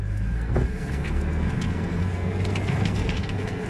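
Toyota Land Cruiser engine running steadily under load off-road, heard from inside the cabin. Scattered knocks and rattles come from the body as it crosses rough ground, with a sharp knock about a second in.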